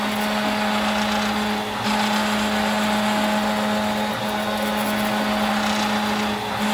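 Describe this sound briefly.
Stepper motors of a Hypercube Evolution CoreXY 3D printer, running on steel shafts and linear bearings and driven by genuine Allegro A4988 drivers at reduced current, hum and whine in shifting tones as the print head moves.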